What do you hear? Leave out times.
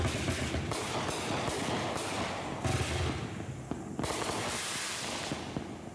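Black Cat Party Island 20-shot fireworks cake firing.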